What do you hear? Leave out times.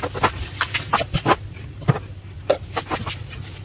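A gloved hand kneads soft, oily dough in a bowl, making faint, irregular squishing and sticky slapping sounds.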